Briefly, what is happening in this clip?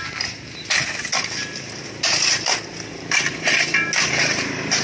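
Metal hand tools chopping and scraping into hard, stony soil and rubble, about ten irregular sharp strikes, a few with a brief metallic ring.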